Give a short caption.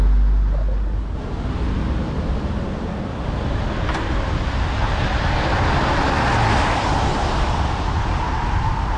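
Car driving on a wet road: a steady low rumble of engine and tyres.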